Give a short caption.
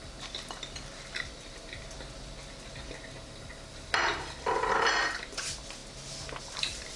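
Dishes clinking on a kitchen counter.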